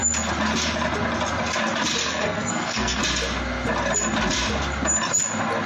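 Soap-making machinery running with a continuous clattering, rattling noise full of small clicks, and a low hum that drops in and out.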